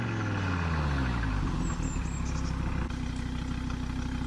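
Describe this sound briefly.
Audi RS3's turbocharged five-cylinder engine, stationary, revved repeatedly through an upgraded sports exhaust, each blip rising sharply and falling back to idle.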